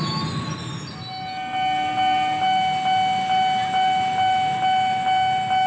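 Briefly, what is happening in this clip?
An electric commuter train running by with a low rumble and a stepped motor whine.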